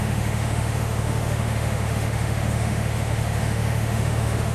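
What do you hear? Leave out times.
Tractor engine running steadily under load as it pulls a single-furrow plough through hard grass sod, with a strong low hum.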